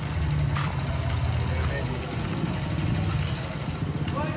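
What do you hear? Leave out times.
A steady low engine rumble, like a vehicle running close by, with faint indistinct voices and a few sharp clicks.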